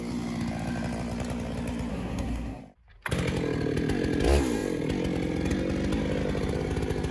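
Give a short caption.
Stihl two-stroke chainsaw cutting into a maple burl trunk. The engine pitch rises and drops as it revs and slows under load in the wood.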